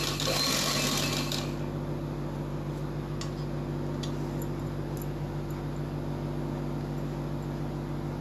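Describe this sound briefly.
Sewing machine stitching fabric in two short runs.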